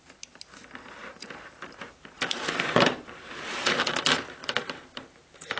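Black telephone drop wire cable being stripped with a yellow hand stripping tool and then by hand: irregular clicks of the tool and scraping and rustling of the plastic sheath, with louder scraping spells midway through.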